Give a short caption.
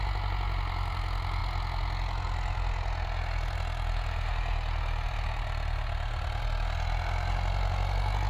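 Swaraj XM tractor's diesel engine labouring as it pulls a fully loaded sand trolley through soft sand.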